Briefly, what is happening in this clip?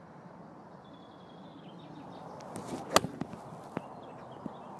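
A six iron striking a golf ball in a full swing.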